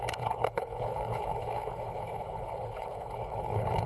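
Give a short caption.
Steady rush of wind buffeting a bike-mounted camera's microphone while riding a road bike.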